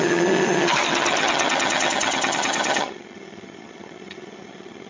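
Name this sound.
hydraulic hammer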